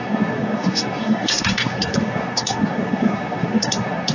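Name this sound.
computer mouse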